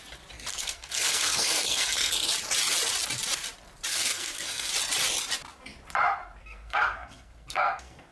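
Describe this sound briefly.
Kitchen food-prep handling on a wooden cutting board.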